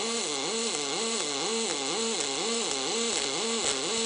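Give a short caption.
Pulsed MIG arc welding aluminium with AlMg wire, the superpulse switching between two energy levels: a hum that swings up and down in pitch over and over.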